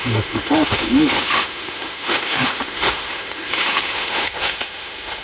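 Bundles of split bamboo strips knocking and clattering as they are handled and stood upright, with one sharp knock about two and a half seconds in and a few lighter clicks around it.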